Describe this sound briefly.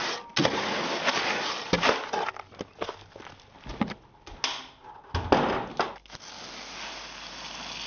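Hand tools scraping and knocking while a small batch of stiffened concrete is worked into a pad form: a run of short clinks and scrapes.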